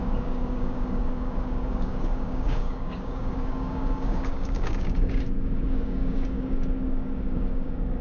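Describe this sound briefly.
Škoda 27Tr electric trolleybus under way, with steady running noise.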